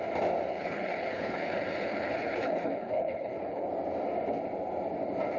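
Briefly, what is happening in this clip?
Antweight combat robots fighting: a steady whir from a spinning weapon and whining drive motors, with frequent sharp knocks and scrapes as the robots hit each other and the arena walls.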